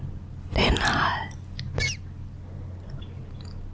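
Close-miked, soft, wet clicks and a brief breathy hiss as oiled fingertips work coconut oil into the cheeks and chin: one click about a second in trailing into a short hiss, and another click at about two seconds. The rest is quiet.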